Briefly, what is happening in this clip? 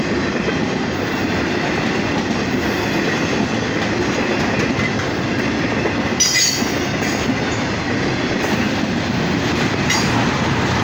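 CSX double-stack intermodal freight train rolling past at steady speed: continuous wheel-on-rail rolling noise.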